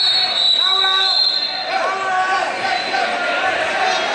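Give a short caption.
Many voices of wrestling coaches and spectators shouting and calling out over one another, with occasional thuds.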